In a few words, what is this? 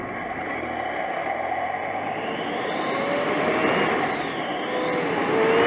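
turbocharger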